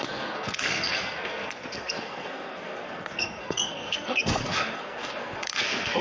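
Jai alai pelota striking the fronton's walls and floor during a rally: sharp knocks at irregular intervals, the loudest about four and a half seconds in.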